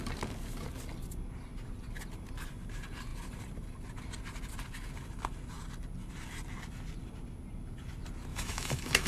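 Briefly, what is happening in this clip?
Dry chalk reforms of cornstarch, calcium carbonate and gym chalk with bits of dried rose and leaf being crushed and crumbled by hand: irregular crunching and crackling.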